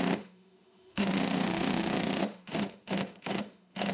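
Panasonic cordless impact driver on its lowest setting, driving a bolt. A short burst of hammering, then a longer run of over a second, then four quick blips as the bolt is snugged down.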